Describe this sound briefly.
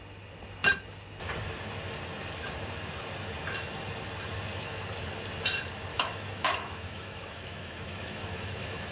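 Clinks and knocks of food and utensils handled in a stainless steel tray and foam takeaway boxes, a few sharp ones scattered through, over a steady background hum.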